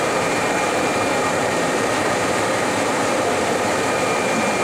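Three-layer blown film extrusion line running: a steady, loud machine drone with a thin, steady high whine over it.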